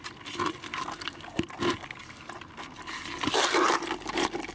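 Edible crabs shifting in a plastic bucket: scattered clicks and knocks of shell and legs against the plastic, with one sharp knock about one and a half seconds in and a denser scraping, rustling stretch a little after three seconds.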